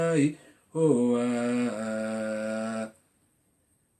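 A man's voice chanting in long, held notes with no accompaniment: a phrase ends about half a second in, and a second one from about a second in stops sharply near the three-second mark.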